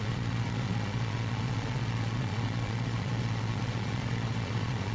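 Steady low hum of a running machine.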